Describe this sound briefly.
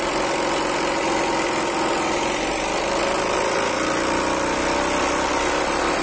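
Homemade bicycle 'silencer': a strip of bottle plastic flapping against the spokes of a spinning wheel, buzzing through a cut-open plastic bottle with its cap off, a rapid motorbike-like rattle.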